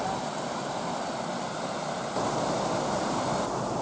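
Steady rush of water pouring over a small weir into a stream; the rush jumps louder about halfway through.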